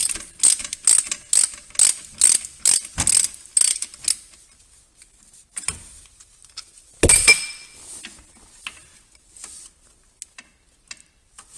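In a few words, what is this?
ratchet wrench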